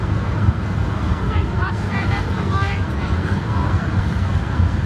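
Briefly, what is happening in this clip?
CSX freight train of tank cars rolling past at close range: a steady noise of steel wheels running on the rails.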